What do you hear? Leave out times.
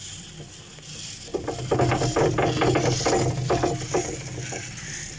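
Fixed-grip double chairlift's chair grip and haul rope running over a lift tower's rope rollers.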